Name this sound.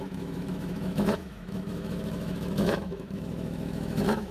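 motorcycle engine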